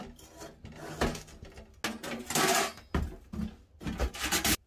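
Winnerwell Nomad View stainless steel wood stove being handled and set down on paving bricks: a string of metal clanks, knocks and short scrapes.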